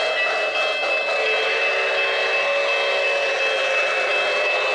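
O-gauge model train of the New York Central's streamlined Dreyfuss Hudson passing on three-rail track: a steady rolling rush of wheels and running gear with a constant thin whine.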